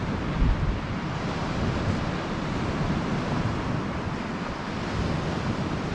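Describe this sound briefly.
Baltic Sea surf washing steadily onto a sandy beach, with small waves breaking and swelling gently and a low rumble of wind on the microphone.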